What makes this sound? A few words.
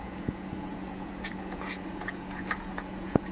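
electrical hum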